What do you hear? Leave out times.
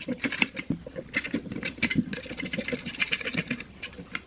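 A flat blade scraping old foam-surround and glue residue off a speaker's steel basket rim in rapid, repeated scratchy strokes.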